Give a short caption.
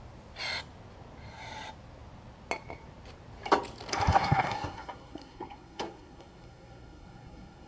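Two short hisses of carb cleaner being sprayed into a Briggs & Stratton Vanguard generator engine.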